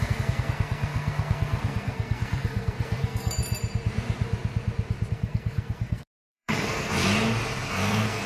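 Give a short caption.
Road vehicle engines running in street traffic: a low, steady engine hum, with voices faintly in the background.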